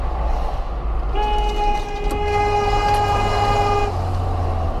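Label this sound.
horn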